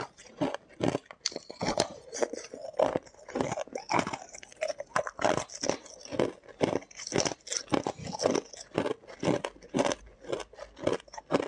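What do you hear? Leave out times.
Clear, hard ice being bitten and chewed: a fast, uneven run of sharp cracks and crunches.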